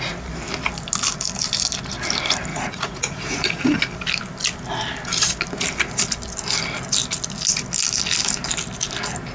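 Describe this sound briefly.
A person chewing large raw-shrimp nigiri sushi close to the microphone: soft, wet mouth sounds and small smacks.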